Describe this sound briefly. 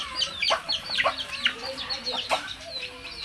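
Chickens clucking and calling in many short, quick notes as they forage.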